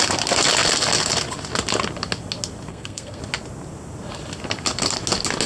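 Clear plastic bag with leather work gloves inside crinkling as hands lift and handle it: two spells of crackling, each a couple of seconds long, with a quieter gap between them.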